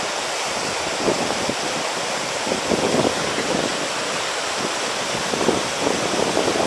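Steady wind noise with irregular gusts buffeting the microphone.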